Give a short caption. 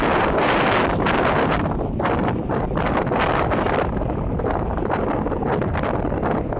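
Loud, steady wind noise buffeting the phone's microphone while moving along a road, dropping briefly a few times.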